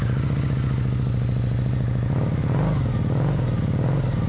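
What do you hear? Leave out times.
Harley-Davidson V-Rod Night Rod Special's V-twin running through a Vance & Hines slip-on exhaust.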